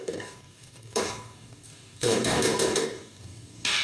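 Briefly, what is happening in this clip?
Metal spoon stirring thick carrot halwa in a stainless steel pot, scraping and clinking against the pot in bouts with short pauses, a few clinks ringing louder.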